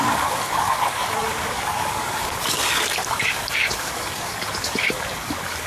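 Steady trickling water with a few short animal calls about halfway through.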